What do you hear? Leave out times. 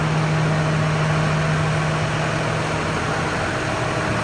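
John Deere 6215R tractor's six-cylinder diesel engine idling steadily, a constant low hum.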